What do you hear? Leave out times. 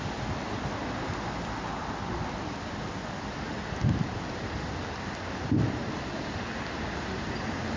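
Steady outdoor noise of wind on the microphone and road traffic.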